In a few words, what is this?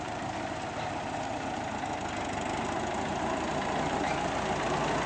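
tractor engine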